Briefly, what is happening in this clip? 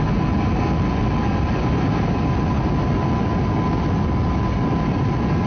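Steady rushing noise of a boat running at speed: the engine and wind on the microphone, unchanging throughout, with a faint steady whine.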